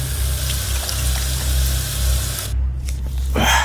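Water running from a tap into a washbasin as hands are rinsed under it, a steady splashing hiss that cuts off sharply about two-thirds of the way through.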